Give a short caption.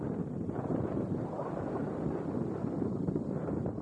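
Strong wind buffeting the microphone, mixed with the steady rush of ocean surf breaking on a sandy beach.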